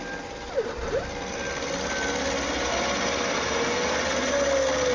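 Taig CNC micro mill cutting gray cast iron with a 3/16-inch carbide end mill: the spindle runs with a steady cutting noise while the axis drive motors whine, their pitch sliding up and down as the table traces the radius. About a second in the whine dips sharply and climbs back, and near the end a long tone falls slowly.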